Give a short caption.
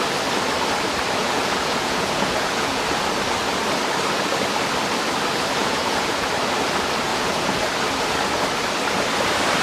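Small forest stream running over rocks.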